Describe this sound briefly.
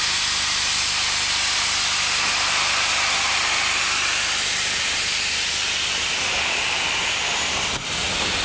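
NSW 36 class steam locomotive 3642 hissing steadily as steam blows out around its driving wheels at rail level.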